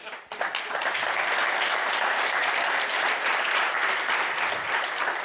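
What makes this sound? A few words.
applause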